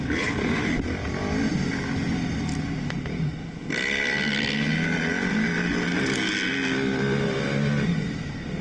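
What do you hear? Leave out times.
Yamaha YZ450F's single-cylinder four-stroke engine revving up and down under hard riding on a dirt motocross track. The rider backs off the throttle briefly a few times before it picks up again.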